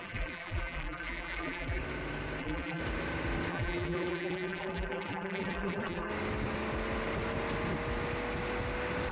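Electric radiator cooling fan of a 2011 Mercedes-Benz E350 (W212) speeding up, with a whine that rises steadily in pitch and grows louder. It is stuck going to top speed whether the engine is hot or cold, which is a fault.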